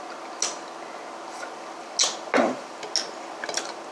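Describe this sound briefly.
Mouth smacking while chewing food: a series of short, sharp wet smacks and clicks, irregularly spaced.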